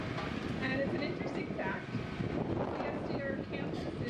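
Indistinct voices in the background over a steady low rumble of outdoor noise.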